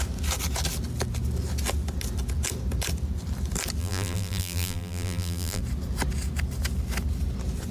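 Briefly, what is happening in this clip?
Gloved hand scraping and picking at packed dirt and roots, soil crumbling away in irregular scratches and sharp clicks.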